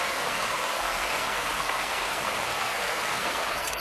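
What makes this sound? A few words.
stream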